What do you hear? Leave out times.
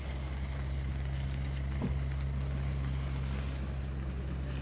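A steady low mechanical hum.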